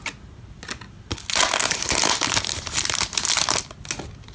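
Trading card pack wrapper crinkling and rustling loudly for about two and a half seconds as a stack of baseball cards is handled, starting about a second in. A few short card clicks come before and after it.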